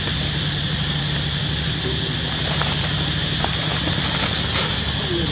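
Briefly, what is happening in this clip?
Steady chorus of insects: a continuous high-pitched drone at an even level, with a few brief faint ticks.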